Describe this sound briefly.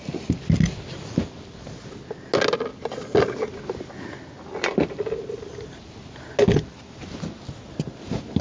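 Scattered clicks, knocks and scrapes as screws are taken out of a rooftop RV air conditioner's plastic cover and dropped into a small plastic container.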